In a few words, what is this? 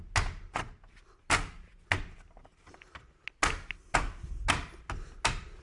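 wheel brace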